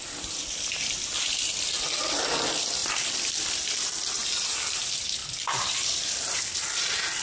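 Water from a garden hose spraying onto a car's wheel and wheel arch: a steady hissing splash that builds up about one and a half seconds in. A single sharp knock comes about five and a half seconds in.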